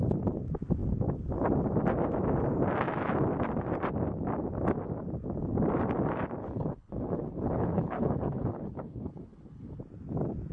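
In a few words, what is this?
wind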